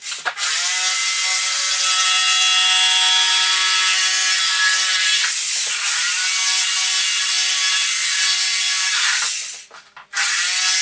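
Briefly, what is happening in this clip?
Electric sliding mitre saw cutting skirting board in three runs.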